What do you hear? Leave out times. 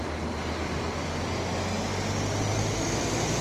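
SA139 diesel multiple unit approaching and passing.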